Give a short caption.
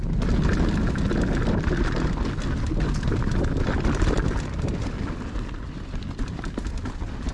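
Mountain bike ridden over a rough dirt trail: wind rushing over the microphone while the tyres and frame rattle and clatter over bumps, steady throughout with loud and quieter stretches.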